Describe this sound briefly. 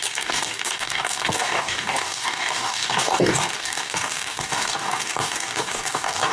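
Tomato sauce sizzling and spattering in hot oil in an electric skillet, a dense hiss full of small pops.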